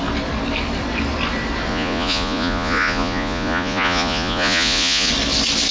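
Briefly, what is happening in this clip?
Close-up eating sounds.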